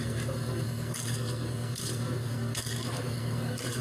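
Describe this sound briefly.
Backhoe loader's diesel engine running steadily, with crushed stone clinking and scraping in many short sharp clicks as it is spread and levelled by the bucket and a shovel.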